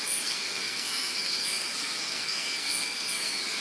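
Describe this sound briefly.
Steady, continuous high-pitched insect chorus, with short bird chirps and an occasional gliding bird call over it.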